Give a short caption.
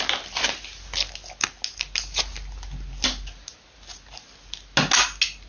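Thin plastic bags of slime crinkling and tearing in the hands as they are opened and squeezed out, in bursts.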